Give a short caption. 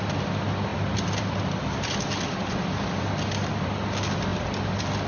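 A steady low hum with faint, scattered light ticks and rustles as fingers pinch and crimp the edge of a folded dough on baking paper.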